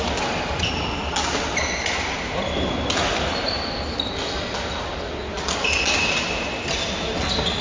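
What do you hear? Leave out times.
Badminton play on an indoor court in a large, echoing sports hall: rackets striking the shuttlecock in sharp clicks, and sneakers squeaking on the court floor in many short, high squeals, over indistinct chatter from the surrounding courts.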